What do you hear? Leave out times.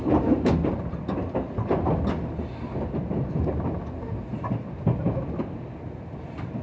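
Inside a JR Kyushu 783 series limited express car in motion: a steady rumble with the wheels clicking and clacking over rail joints, swelling louder a few times.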